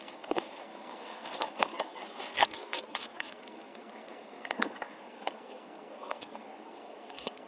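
Pygmy marmosets clambering against the camera and the plastic of their treat station: scattered light clicks, taps and scratches of small claws and fur on the lens and plastic. A few very short, very high squeaks come close together about three seconds in.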